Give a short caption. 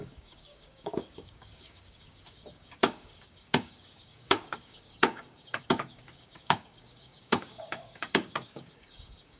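Machete chopping and hewing wood by hand.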